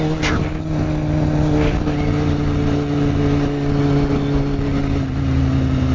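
Dirt bike engine running at a steady cruising speed, its pitch easing slightly lower over the last few seconds, with wind noise from riding.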